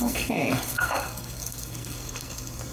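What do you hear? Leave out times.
Wooden spatula stirring and scraping diced potatoes and onion frying in a skillet for corned beef hash, with a light sizzle and a few sharp taps of the spatula against the pan.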